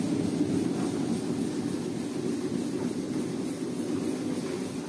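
Peanut sorting machine running, its inclined stainless-steel tray shaking peanuts along: a loud, steady mechanical noise.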